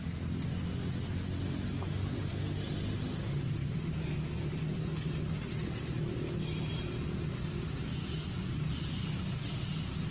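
Steady low rumble of a running motor, with its pitch wavering slightly, and a faint steady high hiss above it.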